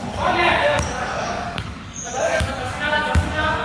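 A basketball bouncing on a hardwood court as a player dribbles, about once a second, each bounce echoing in a large sports hall.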